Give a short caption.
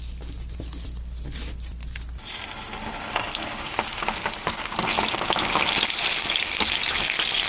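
Powder-coated shrimp deep-frying in hot oil in a small pot.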